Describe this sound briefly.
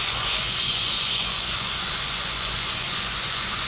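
Air hissing out of a 30-inch latex balloon.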